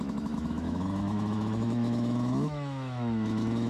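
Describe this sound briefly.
125cc motocross bike engine running and being revved. The revs are held steady for stretches.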